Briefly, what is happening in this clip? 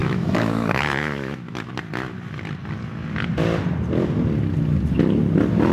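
Racing ATV engines revving hard, their pitch repeatedly climbing and falling as they accelerate and shift.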